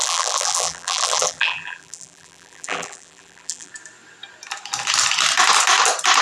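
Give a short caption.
Glass marbles rolling and clattering down a wavy wooden marble track, rattling round a plastic funnel and clinking as they drop into a plastic toy dump truck. The rattling comes in bursts with short pauses between them.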